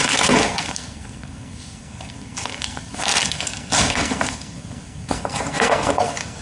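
A plastic bag holding oscilloscope probe leads crinkles in the hands, with a single sharp knock under half a second in. Then coiled test leads are rustled and lifted out of a cardboard box in several short bursts of handling.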